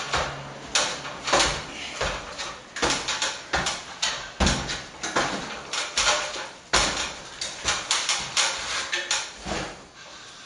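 Plastering trowel scraping and clacking against a hawk and the wall as sand-and-plaster mix is loaded and worked into an electrical wall chase: a quick, irregular run of scrapes and knocks that dies down near the end.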